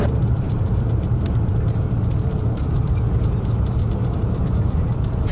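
Steady low rumble of a high-speed train running at speed, heard from inside the passenger car, with a faint steady hum and scattered light ticks.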